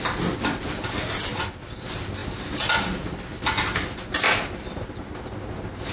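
A knife slicing through a lemon on a cutting board: several short scraping cuts, the loudest about two and a half and four seconds in.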